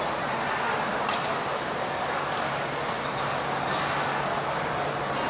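Badminton rackets striking the shuttlecock during a rally: a sharp crack about a second in and another near the end, with fainter hits between. Under them runs a steady rush of heavy rain, which makes the hall noisy.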